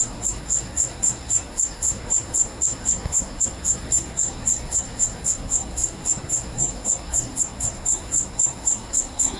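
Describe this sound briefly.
Tambo cricket (Modicogryllus siamensis), a small field cricket, singing.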